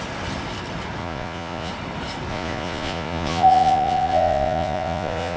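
Empty freight flat wagons rolling past, with steady wheel noise and irregular clicks as the wheels pass over rail joints. About three and a half seconds in, a station public-address chime sounds three notes, each lower than the last, the lead-in to a platform announcement.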